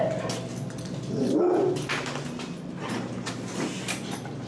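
Shelter dogs barking from their kennels: one sharp bark at the start and a lower bark about a second and a half later. Short clicks and rattles come in between over a steady hum.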